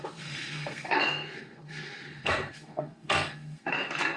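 Metal plates of a plate-loaded dumbbell clinking against each other as it is swung through the reps, about five sharp clinks at an uneven pace.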